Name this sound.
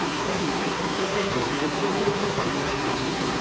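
printing press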